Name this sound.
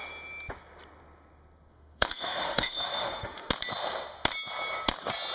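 gunshots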